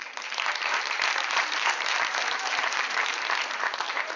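Audience applauding, many hands clapping at once; it starts suddenly, swells within the first second to a steady loud clapping, and eases slightly near the end.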